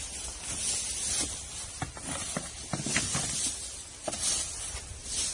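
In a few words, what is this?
cobra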